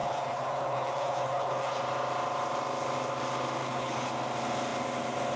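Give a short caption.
Class 55 Deltic diesel locomotive running under power as it approaches and passes, its two Napier Deltic two-stroke engines giving a steady, many-toned drone.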